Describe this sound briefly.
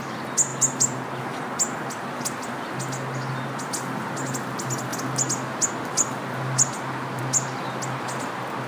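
Bird chirping: many short, high chirps at irregular intervals, over a faint steady low hum.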